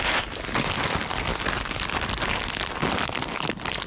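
Plastic bag of bird feed being handled and shaken out: a continuous crackly rustle with many small clicks and crinkles.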